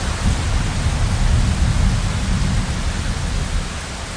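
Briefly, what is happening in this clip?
Thunder rumbling over steady rain.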